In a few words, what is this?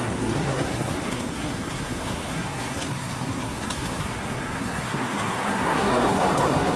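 combine harvester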